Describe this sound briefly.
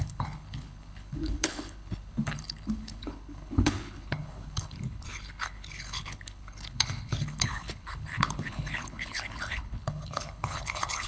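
Steel spoon stirring gram-flour and rice-flour batter in a bowl, with irregular clicks and scrapes of the spoon against the bowl.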